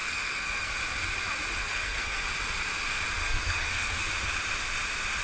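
Small waterfall pouring onto rocks and into a shallow pool: a steady rush of falling water. A brief thump about three and a half seconds in.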